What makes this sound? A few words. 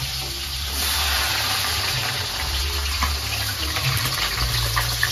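hiss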